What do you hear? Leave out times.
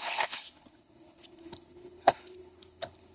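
Wood being chopped.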